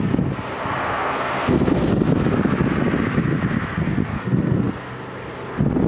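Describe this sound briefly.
Wind buffeting the microphone in gusts that start and stop abruptly, over a steady distant rumble from a jet airliner cruising high overhead.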